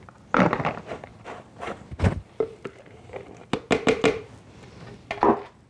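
Knocks and clinks of a glass mixing bowl and plastic containers handled on a tabletop as weighed soda ash powder is tipped from the bowl into a plastic jug, with a louder knock near the end.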